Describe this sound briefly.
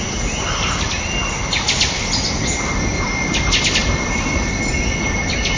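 Scattered short bird chirps over a steady, high-pitched insect drone.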